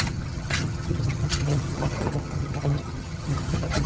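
A boat's engine running with a steady low drone, with several short knocks and clicks over it.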